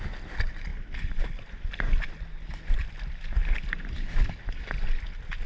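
Wading through a shallow creek: water sloshing and splashing in uneven strokes, about one or two a second, with low rumbling on the microphone.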